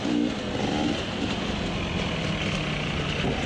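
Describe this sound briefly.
Dirt bike engines revving, rising and falling in pitch again and again as the throttle is worked.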